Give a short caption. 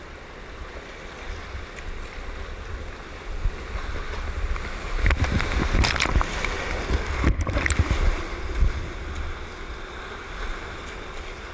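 Whitewater rapids rushing and splashing around a kayak, heard close to the water, with a few sharp knocks of water or paddle against the camera.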